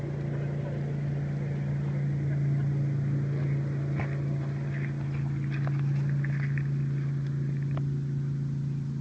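An engine running at a steady, unchanging pitch, a constant low hum, with a few faint short clicks over it.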